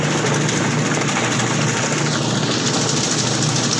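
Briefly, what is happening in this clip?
Micromatic top-loading washing machine running its wash cycle, the motor driving the pulsator and churning the sudsy water in a loud, steady noise.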